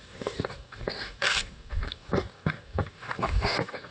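Footsteps and rustling as someone moves through conifer branches onto rock: a run of irregular scuffs and knocks, with a louder brushing rustle about one and a half seconds in and a sharper knock near the end.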